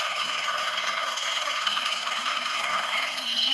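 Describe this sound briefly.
Bachmann OO gauge Class 20 model locomotive running under its DCC sound decoder: the recorded Class 20 diesel engine plays through the model's small speaker, thin with no bass.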